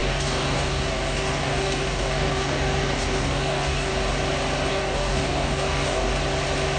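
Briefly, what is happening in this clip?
Loud cabin ventilation fan on a bus, a steady unbroken whirr with a constant hum, over the running bus.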